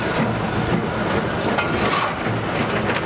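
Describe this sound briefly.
1891 Baldwin steam tram No. 100 running along its track, heard from inside its cab: a loud, steady rumble and rattle with occasional sharper clacks from the wheels on the rails.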